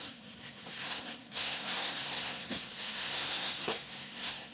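Plastic bag rustling and crinkling in uneven surges as it is handled and pulled off a slow cooker lid.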